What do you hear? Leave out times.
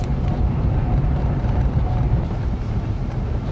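Steady low rumble of wind buffeting the microphone while moving.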